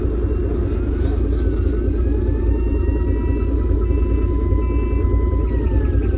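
River car ferry's engines running with a steady low rumble. A high whine rises about half a second in, holds for several seconds and falls away near the end, with a few short beeps sounding above it.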